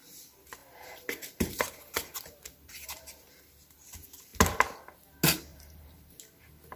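A banana peel being torn and pulled off with the teeth, with small mouth sounds and a few sharp knocks of the banana against the plate. The loudest knocks come about one and a half seconds in and twice around four and a half to five and a half seconds in.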